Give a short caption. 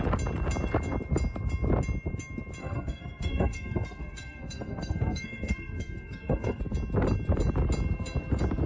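A WCH mechanical crossing bell rings at a steady, even beat.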